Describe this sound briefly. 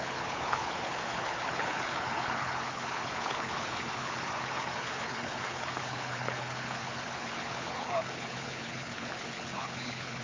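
Off-road SUV engines idling in a line, a steady low hum, with a few scattered clicks and faint voices.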